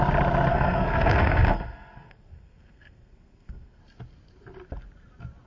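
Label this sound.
motorcycle engine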